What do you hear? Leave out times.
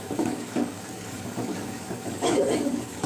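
Steel spoon stirring chopped tomatoes and masala paste in a stainless steel pot, scraping against the metal at irregular intervals over a steady frying sizzle.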